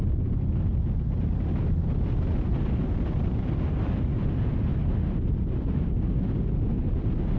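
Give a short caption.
Motorcycle engine running steadily at road speed, with wind noise rushing over the microphone.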